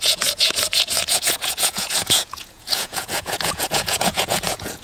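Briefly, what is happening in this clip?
A cleaver working through a large raw fish.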